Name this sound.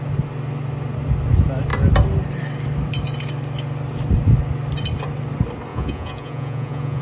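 exhaust pipes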